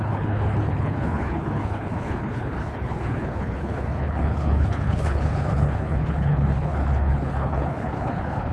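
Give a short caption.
Steady outdoor background noise.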